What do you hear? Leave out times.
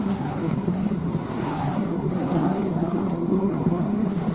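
Airbus A320-216's CFM56 turbofan engines at climb power on a departure overhead.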